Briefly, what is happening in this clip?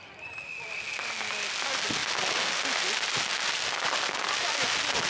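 Aerial fireworks bursting into crackling stars.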